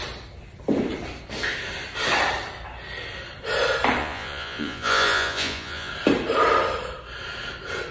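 A man breathing hard from exertion during a set of squats: loud gasping breaths in and out, one roughly every second to second and a half.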